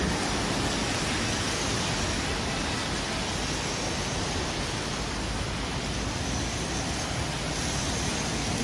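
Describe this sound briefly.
Street traffic on rain-wet pavement.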